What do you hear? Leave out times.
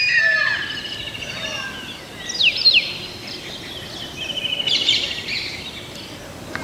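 Several birds calling and singing together.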